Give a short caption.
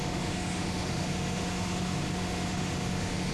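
Interior drone of a 2008 Gillig Phantom transit bus under way, with its Cummins ISL straight-six diesel running steadily and road noise, heard from inside the cabin.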